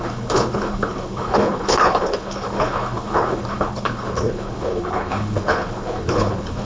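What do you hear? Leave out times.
Tabletop rod hockey game in play: metal control rods sliding and twisting in the table, with frequent sharp clacks of the player figures and puck striking each other and the boards, over a steady low hum.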